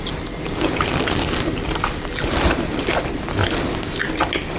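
A person chewing a peeled boiled shrimp dipped in sauce: faint, soft mouth sounds, with a few small clicks about four seconds in.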